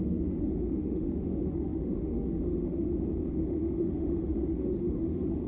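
Steady low rumble inside an airliner's cabin in flight.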